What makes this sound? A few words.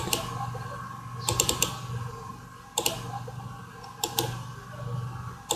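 keyboard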